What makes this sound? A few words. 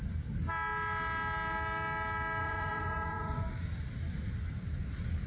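train horn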